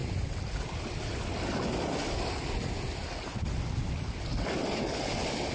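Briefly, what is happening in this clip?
Small waves washing and splashing over shallow shore rocks, with wind rumbling on the microphone.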